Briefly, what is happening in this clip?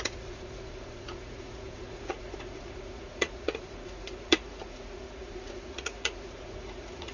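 A screwdriver clicking and tapping against the parts at the centre spindle of an Admiral record player's turntable, prying out a greasy part: a dozen or so short, sharp clicks at irregular intervals, over a steady low hum.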